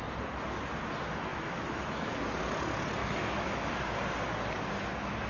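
Steady road-traffic noise from passing cars.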